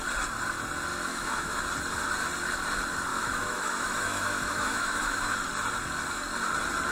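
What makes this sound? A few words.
motorcycle engine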